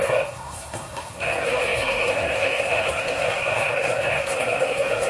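Battery-powered toy train running on plastic track: a steady whine that breaks off for about a second shortly after the start and then resumes, with faint ticking throughout.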